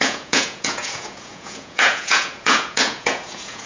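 A tarot deck being shuffled by hand, the cards slapping together in short strokes: a pair, then a pause of about a second, then a run of five at about three a second.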